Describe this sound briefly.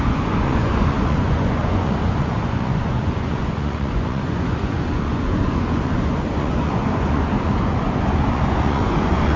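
Steady road traffic on a multi-lane avenue: cars and buses passing in a continuous wash of engine and tyre noise.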